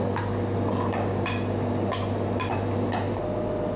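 Kitchen utensils clinking against a ceramic dish in short, sharp, irregular clicks, about one every half second, as stuffing is spooned into a raw turkey. A steady low hum runs underneath.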